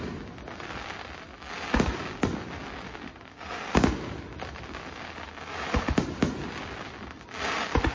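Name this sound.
fireworks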